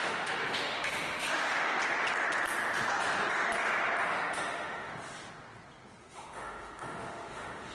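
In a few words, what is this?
table tennis ball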